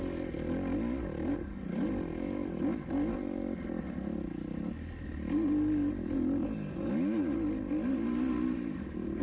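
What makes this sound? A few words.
dirt bike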